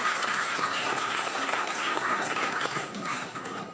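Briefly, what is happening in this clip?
Audience applauding, many hands clapping at once.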